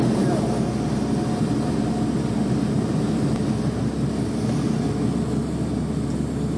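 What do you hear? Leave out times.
Cabin noise of a De Havilland Canada Dash 8 turboprop airliner on final descent: a steady drone of engines and propellers.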